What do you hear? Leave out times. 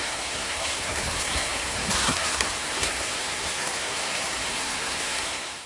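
Shallow spring-fed stream running over stones in a rock canyon, a steady rush of water.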